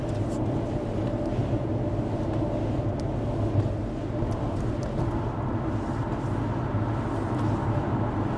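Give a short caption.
Steady engine drone and tyre noise heard inside a vehicle's cabin while it cruises at highway speed.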